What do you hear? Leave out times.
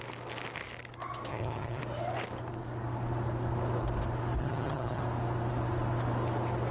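Steel fish tape being worked from its reel, a continuous scraping rattle with small clicks, over a steady low hum.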